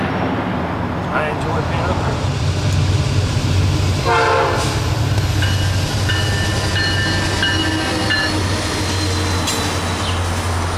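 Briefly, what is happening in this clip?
Diesel freight train passing: Norfolk Southern locomotives hauling double-stack container cars, a steady low rumble throughout.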